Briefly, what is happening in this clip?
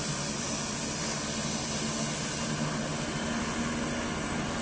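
Bell 206 JetRanger helicopter running on the ground with its main rotor turning: the steady whine of its Allison 250 turboshaft over the rotor's rush.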